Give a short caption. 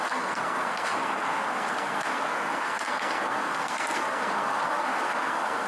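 Scattered light clicks and faint scraping as Parmesan is grated by hand with a small metal grater, over a steady low hiss.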